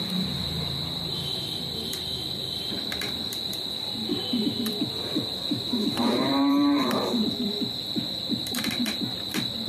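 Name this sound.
call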